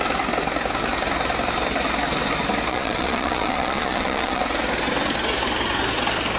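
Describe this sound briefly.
Helicopter flying low overhead and descending to land, its rotor blades beating rapidly and steadily over the engine noise, with a thin high whine running above.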